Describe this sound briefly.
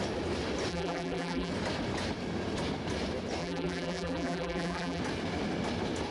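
Passenger train coaches passing close at speed.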